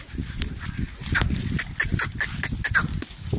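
A herd of goats moving about, with a quick run of short, sharp sounds through the middle.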